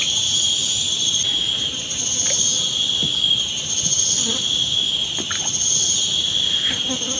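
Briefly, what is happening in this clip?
Steady, shrill chorus of insects: several high-pitched tones held together without a break, with a few faint small ticks.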